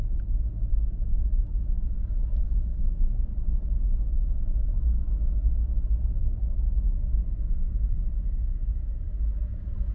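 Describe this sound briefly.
Steady low rumble of a vehicle driving along a road, engine and road noise with no speech.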